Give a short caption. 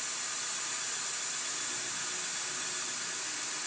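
Small grinding wheel of a lathe tool-post grinder grinding a spinning steel part, a steady high hissing grind.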